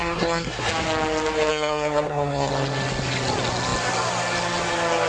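Propeller engines of two aerobatic planes droning overhead, their pitch sliding slowly downward; a second, lower engine note joins about one and a half seconds in.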